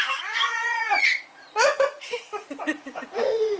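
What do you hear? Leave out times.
A baby laughing and squealing, in several drawn-out, high, arching cries with short bursts in between.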